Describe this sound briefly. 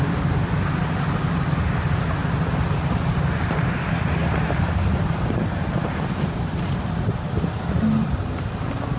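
Ford E350 van's engine idling steadily, a low even hum.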